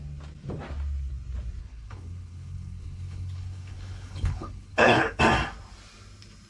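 A person coughing twice about five seconds in, over a low steady hum that fades away near the end.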